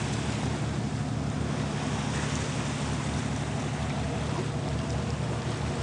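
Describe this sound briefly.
Sea water rushing and splashing along the hull of a schooner under way.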